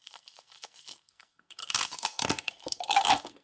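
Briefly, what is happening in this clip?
Close-miked eating.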